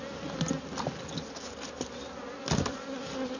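Honeybee colony buzzing steadily around an opened hive, with a few light clicks and one louder knock about two and a half seconds in as the hive parts are handled.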